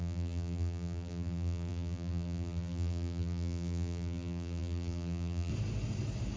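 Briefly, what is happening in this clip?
Cessna 172S's four-cylinder Lycoming engine and propeller running steadily, heard as a constant low drone inside the cockpit, with airflow hiss over the top.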